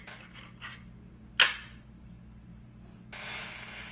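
A 3D-printed plastic case being handled: a few light plastic clicks, a sharp snap about one and a half seconds in as the lid goes onto the case, then a brief scraping rustle near the end.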